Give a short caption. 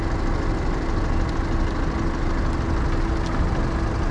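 Street traffic with passing vehicles.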